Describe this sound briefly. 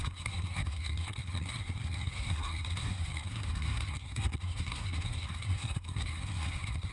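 Motorcycle cruising at a steady speed, heard from a camera on the bike: a steady low engine rumble mixed with wind and road noise.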